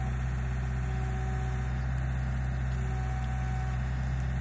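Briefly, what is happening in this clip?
John Deere backhoe loader's diesel engine running steadily with a deep, even drone and no change in speed.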